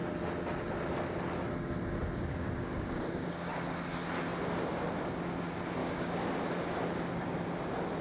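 Suzuki 9.9 hp outboard motor running steadily at speed, pushing an inflatable boat, with a steady low drone under a loud rush of wind and water.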